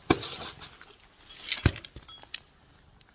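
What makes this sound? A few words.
cat food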